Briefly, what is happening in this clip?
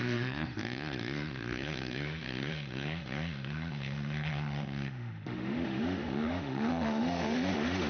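Motocross dirt bikes revving hard and easing off on a dirt track, engine pitch climbing and dropping over and over. The sound breaks off and changes abruptly several times.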